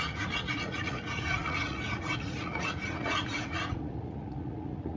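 Metal spoon scraping and stirring beaten eggs in a frying pan: a quick run of rasping strokes against the pan that stops about four seconds in.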